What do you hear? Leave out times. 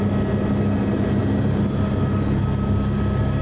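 Eurocopter AS350 helicopter heard from inside the cabin: the Turbomeca Arriel turboshaft's whine and the main rotor's steady beat, a loud, steady drone with a deep hum and several high steady tones.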